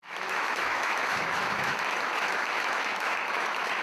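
Audience applauding, a steady spread of clapping that cuts in a moment after the start.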